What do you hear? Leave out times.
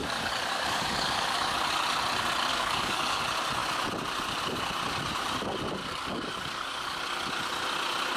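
Mercedes-Benz Atego 1324 fire engine's diesel engine idling steadily.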